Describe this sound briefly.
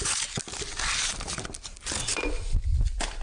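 Handling noise from a new double bass drum pedal being turned over in its packaging: rustling cardboard and plastic wrapping, with many sharp clicks and knocks of metal parts and a few dull thumps.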